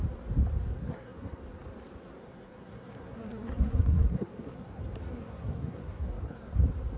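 Honeybees buzzing around an open Langstroth hive, a steady hum, with a couple of low bumps about three and a half and six and a half seconds in.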